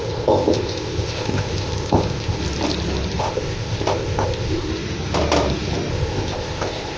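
A spoon stirring thick eggplant tamarind gravy with freshly added ground paste in a steel pan, knocking and scraping against the pan about once a second over a steady sizzling simmer. The loudest knock comes just under half a second in.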